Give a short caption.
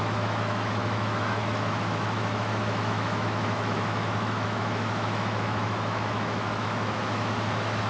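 Steady drone of a passenger boat's engine under wind rushing over the open bow deck.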